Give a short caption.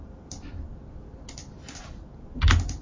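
Computer keyboard typing: about half a dozen separate key presses.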